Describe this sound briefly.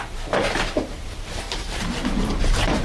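Scattered clicks and knocks of a bicycle wheel and tyre being handled at the workbench.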